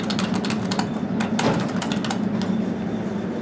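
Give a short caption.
Westinghouse hydraulic elevator car running with a steady low hum.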